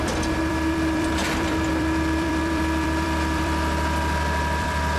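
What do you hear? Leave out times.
WhiteGMC WXLL garbage truck with a Leach Beta rear-load body running.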